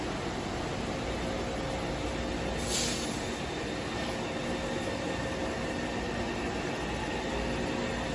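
Taipei Metro train standing at an underground platform, giving a steady rumble and hum. A short hiss of air comes about three seconds in.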